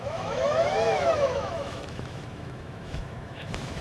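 Celestron Origin smart telescope mount's motors slewing, very loud: a whine that climbs in pitch and falls back over about two seconds, then a quieter steady running sound.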